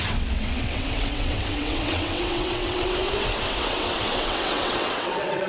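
Jet engine turbine spooling up: a rushing noise with a whine that rises steadily in pitch, with heavy low rumble at first, cutting off suddenly near the end.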